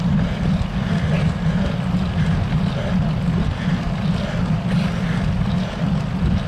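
Steady low rumble of wind and road noise on a bicycle-mounted camera's microphone while the bike climbs on tarmac.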